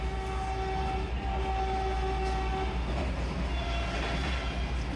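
Vande Bharat Express running at about 110 km/h, heard from inside the coach: a heavy steady rumble of wheels on rail. A horn sounds in two long, steady blasts over the first three seconds, then rattling track noise.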